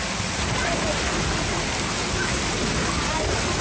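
Water rushing steadily down a water slide and splashing into the pool below, an even spray of noise.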